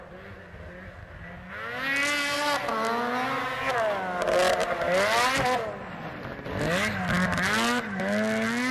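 Ski-Doo MXZ 440 race snowmobile's two-stroke engine revving up and down as it is ridden hard. It is fainter at first, grows louder about a second in, and its pitch rises and falls again and again.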